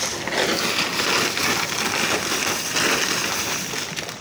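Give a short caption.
Irregular rustling and crinkling of a plastic feed sack being handled, with scattered footsteps on a concrete walkway.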